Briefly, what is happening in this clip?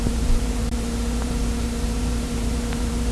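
Steady electrical hum under an even hiss, with a few faint ticks, and no sound from the scene itself: the bare noise floor of the recording.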